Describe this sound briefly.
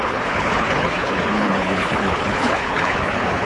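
A river flowing steadily, an even rush of water with no breaks.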